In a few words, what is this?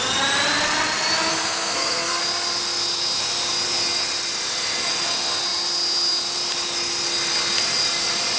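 RC helicopter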